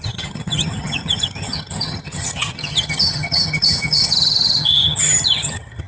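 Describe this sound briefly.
Small songbirds chirping and calling in repeated high-pitched chattering bursts, with scattered sharp clicks between them.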